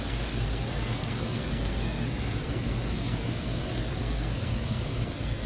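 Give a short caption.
Steady low background rumble of outdoor ambience with faint, scattered high bird chirps and a couple of sharp clicks.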